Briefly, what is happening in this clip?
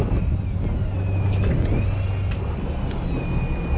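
A boat's engine droning steadily, with a thin high whine that wavers up and down and a few sharp ticks over it.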